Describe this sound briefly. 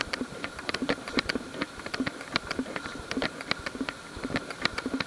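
Footsteps crunching through dry leaf litter on a woodland path.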